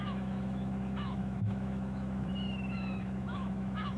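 Birds giving about five short calls that fall in pitch, over the steady hum of the boat's engine running, with a single knock about one and a half seconds in.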